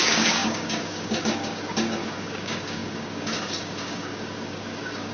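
Whey being scooped with a plastic ladle from a stainless steel cheese vat and poured into a second stainless pan. A splash of poured liquid comes in the first second, followed by scattered knocks of the ladle against the metal pan for a few seconds.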